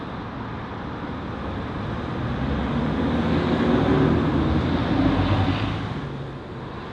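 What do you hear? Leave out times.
Street traffic noise.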